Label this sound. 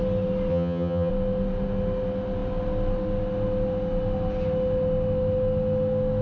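train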